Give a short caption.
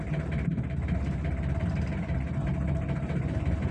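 Outrigger fishing boat's engine running steadily, a constant low hum with a thin steady whine above it.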